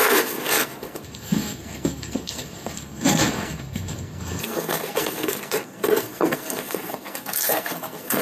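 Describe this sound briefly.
Cardboard box and plastic packaging being handled while unpacking: irregular crinkling and rustling of plastic wrap and bags, with cardboard scraping and short sharper sounds now and then.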